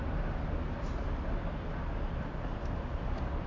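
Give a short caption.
Vintage museum tramcars running on a curved section of track: a steady heavy rumble of wheels and traction motors.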